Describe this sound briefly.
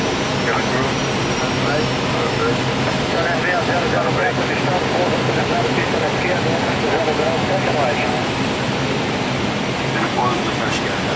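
Steady, loud flight-deck noise of an Airbus A319 on final approach: rushing airflow with a constant low engine hum and a faint high whine.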